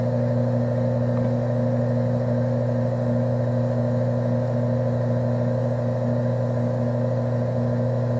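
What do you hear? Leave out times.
A steady electric motor hum.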